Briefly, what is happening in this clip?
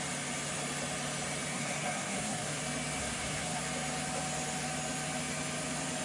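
Nortec Primus P6 commercial washing machine running through a wash, a steady motor hum over a hiss.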